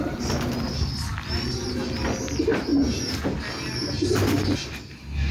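Birds calling: a high, thin call repeated several times, each under a second, with a couple of lower calls about three and four and a half seconds in.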